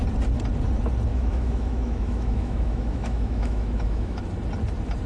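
Steady low rumble of a big truck driving, engine and road noise heard from inside the cabin, with a few faint ticks.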